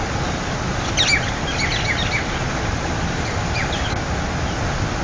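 Steady rush of an artificial curtain waterfall pouring down into a stream. A bird chirps a quick run of short calls about one and a half seconds in, and a couple more a little later.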